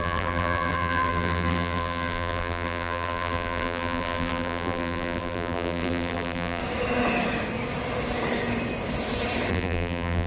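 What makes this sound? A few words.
freight train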